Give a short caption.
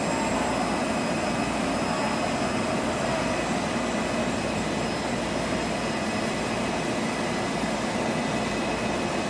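A CNC tool and cutter grinder cell running: a steady machine hum and hiss, with several faint high whines held at an even pitch.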